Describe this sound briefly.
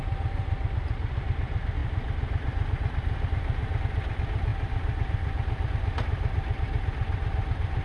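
Motorcycle engine running while riding, with road and wind rumble on the bike-mounted microphone.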